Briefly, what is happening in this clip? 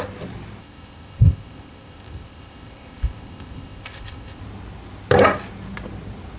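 LEGO Technic street bike pushed along a table: its gear wheels drive a plastic mechanism that gives a short rattle with each push, meant to mimic a motorbike engine.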